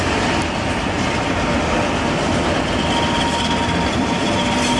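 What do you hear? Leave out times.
CP Class 1400 diesel locomotive running past with a flat wagon.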